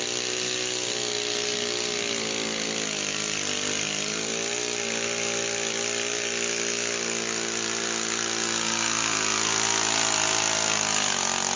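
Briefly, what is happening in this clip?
Garden tractor engine running hard under load while pulling a weight-transfer sled, its pitch wavering as it sags and recovers.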